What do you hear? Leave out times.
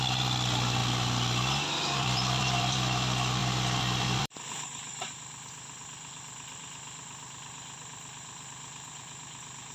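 Tractor engine running hard as the tractor spins its wheels in deep mud.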